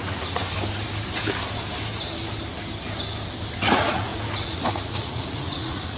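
Forest ambience: a steady high-pitched insect drone with a short falling chirp repeating about once a second, and a few light clicks and rustles, the loudest a brief rustle about four seconds in. Near the end the sound cuts to a different, lower-pitched insect drone.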